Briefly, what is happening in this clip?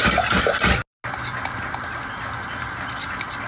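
Wire whisk beating milk sauce in a metal pot: rapid, loud clicking of the wires against the pot, while the bechamel thickens on the heat.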